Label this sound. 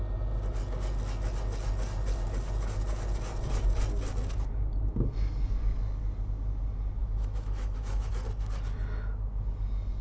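brush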